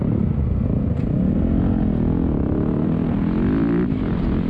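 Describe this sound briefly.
Dirt bike engine revving up and falling back over and over as it is ridden around a motocross track, heard close from the rider's helmet camera with wind noise.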